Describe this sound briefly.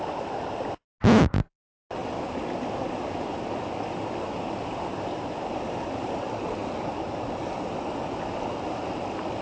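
River water rushing over rocks in a fast, shallow stream: a steady wash.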